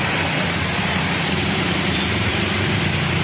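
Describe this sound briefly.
Road traffic passing close by.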